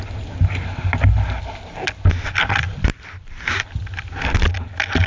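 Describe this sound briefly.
Underwater sound picked up by the speargun-mounted camera as the diver swims: a muffled low rumble and rushing of water, broken by several sharp clicks and knocks.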